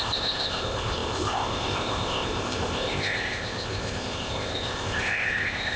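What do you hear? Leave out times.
Rapid trilling chirps, frog- or insect-like, come in short runs several times over a steady high-pitched whine and a constant outdoor background noise.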